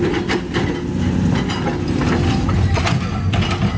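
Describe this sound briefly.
CAT 320D hydraulic excavator's diesel engine running steadily under load while the bucket knocks and scrapes against rock and earth.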